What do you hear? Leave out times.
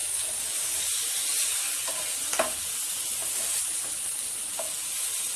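Marinated chicken pieces frying in hot fat in a nonstick pan: a steady sizzle with a few sharper pops.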